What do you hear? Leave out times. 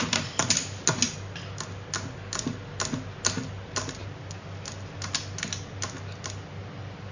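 A dog's claws clicking and scratching on a glass terrarium and tile floor as it paws at the tank: clusters of quick sharp taps.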